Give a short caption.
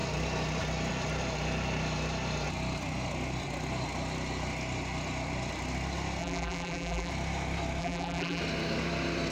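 The 7 HP single-cylinder petrol engine of a walk-behind power tiller running under load while its standard blades till weedy ground. The engine note shifts a few times as the load changes.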